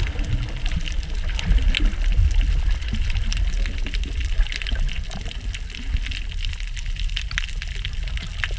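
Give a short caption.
Muffled underwater sound picked up through a camera's waterproof housing.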